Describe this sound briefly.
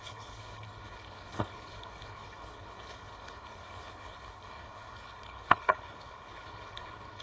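A steady soft hiss.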